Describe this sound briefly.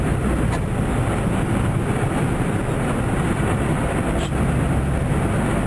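Steady engine and road noise inside the cabin of a 1997 Geo Metro driving at moderate speed, with tyres running on a wet road.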